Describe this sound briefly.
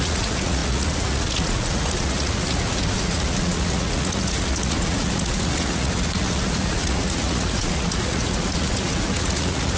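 Recorded rain ambience: steady rainfall with a fine, even patter of drops.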